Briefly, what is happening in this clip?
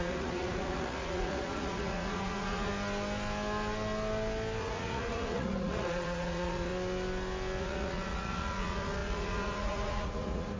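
Spec Miata race car's four-cylinder engine heard from inside the cockpit, pulling hard at high revs. Its note climbs steadily under throttle and drops sharply several times as the driver shifts and lifts for corners.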